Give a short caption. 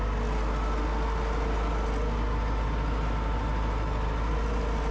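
Universal U650 tractor's diesel engine running, heard from inside the cab.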